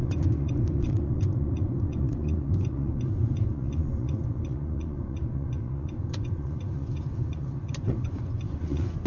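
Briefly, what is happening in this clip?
Car driving slowly, heard from inside the cabin: a steady low engine and road rumble.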